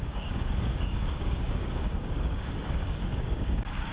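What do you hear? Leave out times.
Kubota DC108X combine harvester's diesel engine running steadily with a low, even hum.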